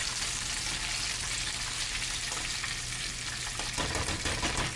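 Flour-coated chicken wings deep-frying in hot oil in a pot, a steady high crackling sizzle. About three and a half seconds in comes a run of clicks and taps as metal tongs lift wings out against the pot.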